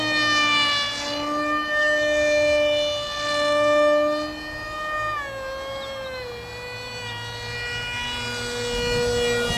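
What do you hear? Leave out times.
Homemade F-22 radio-controlled model plane's motor whining in flight.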